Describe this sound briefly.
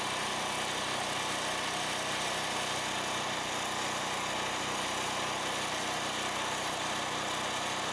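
Portable gasoline generator engine running steadily at a constant speed.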